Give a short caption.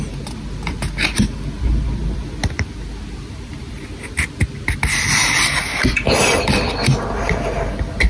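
Paper trading cards slid off the front of a hand-held stack and tucked to the back, each move a brief swish of card against card ending in a sharp click.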